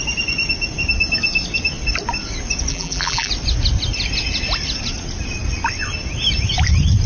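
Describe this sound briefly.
Several small birds chirping and trilling on and off over a steady high-pitched hum.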